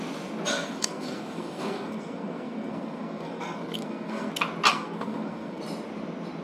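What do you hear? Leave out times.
Eating sounds: scattered sharp clinks of utensils against dishes and some chewing, over a steady fan-like background noise.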